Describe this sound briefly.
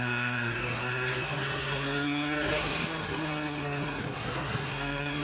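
Vortex Mini Rok 60cc single-cylinder two-stroke kart engine at racing speed, heard onboard: its pitch climbs along the straights and drops as it slows for the corners, again and again.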